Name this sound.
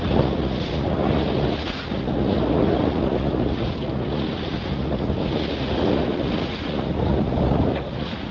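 wind and water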